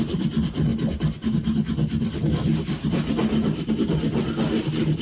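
Crayon rubbing on paper in quick, continuous back-and-forth colouring strokes, a faint scratchy scrubbing sound.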